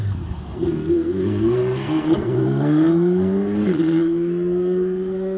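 A rally car's engine on a stage. The revs fall as it comes off the throttle, then climb hard as it accelerates away, with a quick gear change about three and a half seconds in. After that the engine holds a steady high pitch and slowly fades.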